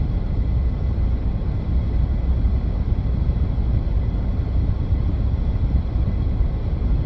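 Car engine running steadily, heard from inside the car's cabin as an even low rumble.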